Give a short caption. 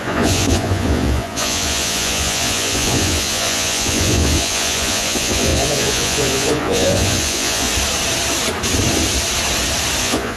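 Carpet extraction wand working a carpet.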